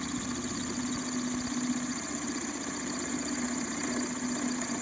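Warco metal lathe running steadily with a 6.8 mm twist drill turning in its chuck, cross-drilling a hole through a part. A steady hum with a high whine over it.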